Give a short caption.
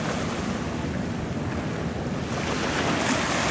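Wind and water noise, swelling a couple of times.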